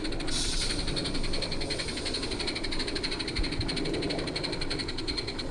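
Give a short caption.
Small gas-fired live-steam garden-railway locomotive (32 mm gauge) chuffing rapidly and evenly over a steady hiss of steam as it approaches.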